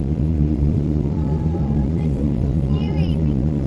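Steady low rumble of cabin noise inside a Southwest Boeing 737 jet airliner in flight, with faint voices nearby.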